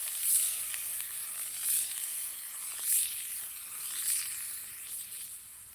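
A hissing, sizzling burn from a smoking pyrotechnic charge on the grass. It swells about once a second and dies down near the end.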